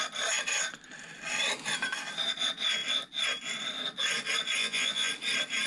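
Axe sharpening puck stone rubbed back and forth across the edge of an axe bit with light pressure, honing the micro bevel: quick, even scraping strokes, about four a second, with a thin high tone under them and a short pause about a second in.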